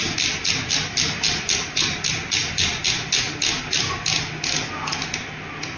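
A steady run of ratcheting clicks, about four a second for nearly five seconds, then a few quicker clicks near the end. It is typical of a micropipette's plunger knob being turned to set a new volume.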